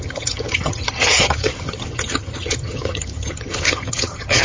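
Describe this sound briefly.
Close-miked eating sounds of two people eating with their hands: irregular wet chewing, smacking and crunching clicks.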